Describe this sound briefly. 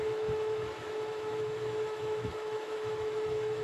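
Steady hum of running machinery with a constant mid-pitched whine that does not change, over irregular low rumbling.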